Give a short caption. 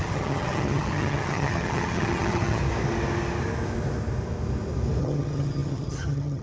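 Z 20679, a Z 20500-series double-deck electric multiple unit, running.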